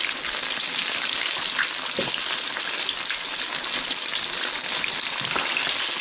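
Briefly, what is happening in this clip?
Skin-on, cornmeal-coated crappie pieces frying in hot grease in a cast iron frying pan: a steady sizzle full of fine crackling, with a few sharper pops.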